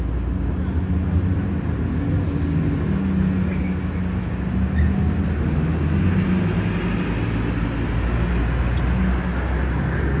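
Street traffic: a vehicle engine running with a steady low hum, with road noise growing louder near the end.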